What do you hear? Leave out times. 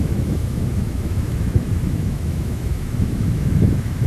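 Low, uneven rumble of a Boeing 747's jet engines on final approach, heard at a distance and mixed with wind buffeting the microphone.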